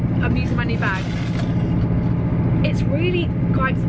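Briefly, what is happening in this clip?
Steady low rumble and hum of a passenger train running, heard from inside the carriage.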